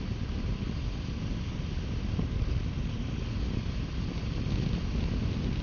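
Heavy wind rush buffeting the microphone of a motorcycle at cruising speed, over the steady running of a 2018 Triumph Bonneville T120's 1200 cc parallel-twin engine.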